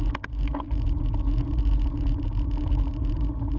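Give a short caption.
Strong wind buffeting a handlebar-mounted camera's microphone, a continuous low rumble with a steady hum underneath and a few brief knocks from the mount.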